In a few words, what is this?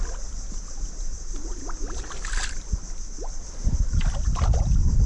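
water splashing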